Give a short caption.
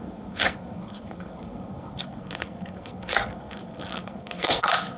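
DIY clay slime with foam beads mixed in being poked, squished and kneaded by hand.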